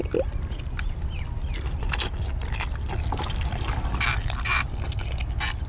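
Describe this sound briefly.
Close-up eating sounds as a man eats a whole fried fish with his hands: wet chewing and lip smacks, heard as irregular clicks over a steady low rumble.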